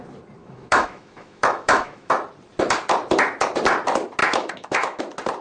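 Hand clapping: a few separate claps at first, then from about three seconds in the claps come faster and overlap into a short round of applause.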